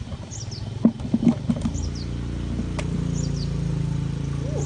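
A motor running steadily, a low hum that sets in about two seconds in and grows a little louder, just after a few sharp knocks. A bird repeats a short, high, falling chirp about every second and a half.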